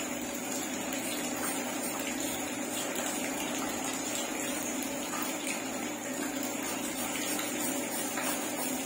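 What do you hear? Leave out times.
Steady background hiss with a faint hum, and light scratching of a charcoal pencil on paper.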